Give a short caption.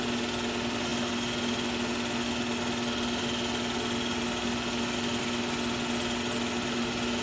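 A 16 mm film projector running: a steady mechanical hum with two fixed tones over a bed of hiss.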